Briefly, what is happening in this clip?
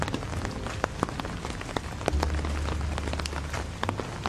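Rain pattering steadily on a surface: a dense, even crackle of small drops.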